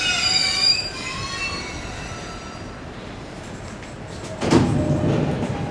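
JR East E231-series commuter train at the platform: several high, slightly wavering squealing tones fade away over the first two seconds. A sudden, louder rush of train noise follows about four and a half seconds in.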